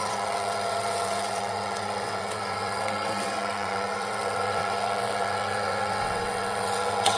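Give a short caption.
Small benchtop metal lathe running with a steady motor hum and whine.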